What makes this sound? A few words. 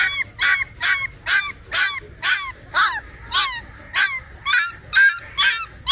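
puppy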